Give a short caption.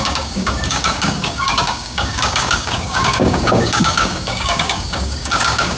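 A ratchet being worked in repeated strokes: clusters of sharp clicks that come and go unevenly.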